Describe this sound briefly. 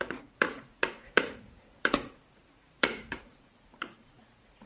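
Stick blender whirring through thickening soap batter (oils with a goat-milk lye solution), blending it toward a thick trace for hot-process soap.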